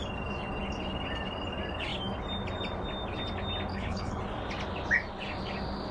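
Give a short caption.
Several cage birds calling.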